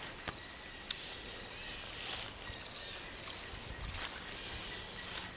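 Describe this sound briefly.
Steady high-pitched insect chorus.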